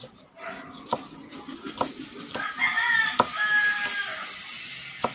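Chef's knife chopping garlic on a wooden cutting board, a few sharp, spaced chops. A rooster crows about three seconds in, and a steady hiss builds near the end.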